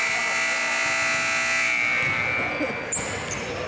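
Gym scoreboard buzzer sounding one steady tone for about two seconds as the scoreboard clock reaches zero. A short high squeak follows about three seconds in.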